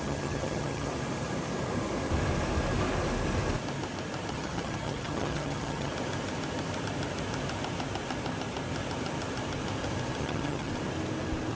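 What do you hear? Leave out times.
Automatic carton folder-gluer machinery running.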